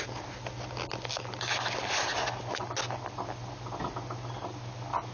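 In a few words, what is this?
clicks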